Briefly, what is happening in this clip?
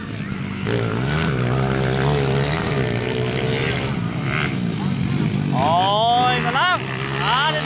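Motorcycle engines running during a dirt-track race: a steady engine drone.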